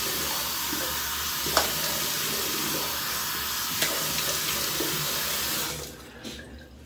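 Bathroom sink tap running steadily, with two brief splashes as water is splashed on the face, then turned off about five and a half seconds in.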